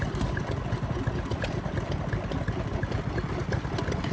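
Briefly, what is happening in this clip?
Vintage stationary engine running steadily, a fast even run of firing beats.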